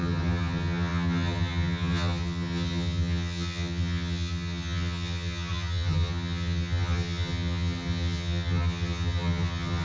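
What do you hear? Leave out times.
Stand-up jet ski engine running at speed, its pitch rising and falling with the throttle, over wind and water spray noise.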